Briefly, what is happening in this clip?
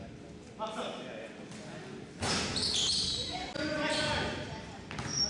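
Live basketball game in a gym: a basketball bouncing on the hardwood court amid players' and spectators' shouts and chatter, echoing in the large hall.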